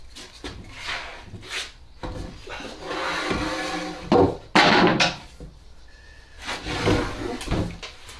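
Lengths of timber being handled, scraped and knocked down on a boarded floor: a string of wooden clunks and scrapes, the loudest a sharp knock about four and a half seconds in.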